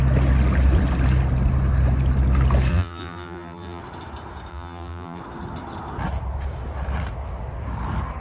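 A steady low rumble that cuts off about three seconds in. Then a gravity water filter drips faintly into a steel mug. Near the end come light knocks of a knife being worked into a small log.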